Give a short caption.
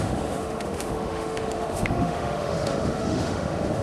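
Steady engine drone with a constant hum, and a few sharp clicks over it.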